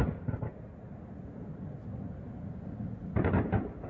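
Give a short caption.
Aerial fireworks shells bursting in a series of sharp bangs over a steady background noise.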